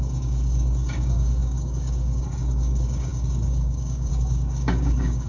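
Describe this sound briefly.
Soldering torch hissing at the fittings of a walk-in freezer's thermostatic expansion valve.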